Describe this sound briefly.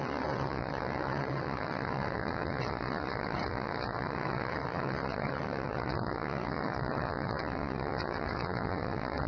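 Rescue helicopter hovering low overhead: loud, steady rotor and engine noise.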